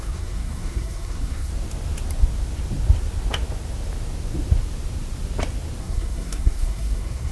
The cracking of ice on the river Shirshima.
Recorded on zoom h4n.
Треск льда на реке Ширшиме. Сильные морозы, лед трещит сам по себе. Запись шумновата, т.к. звук был тихий.